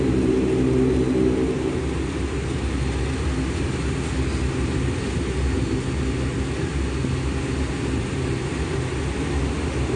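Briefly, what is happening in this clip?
Airplane engines running steadily, heard from inside the passenger cabin while the plane taxis.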